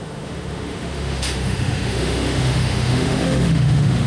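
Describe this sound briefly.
A motor vehicle's engine running and growing steadily louder.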